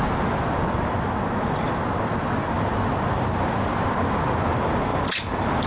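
Steady low background noise with no clear single source, broken by one short sharp click a little over five seconds in.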